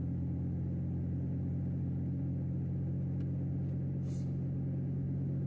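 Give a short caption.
Ford Ranger pickup driving at steady road speed, heard from inside the cab as a steady low engine and road drone.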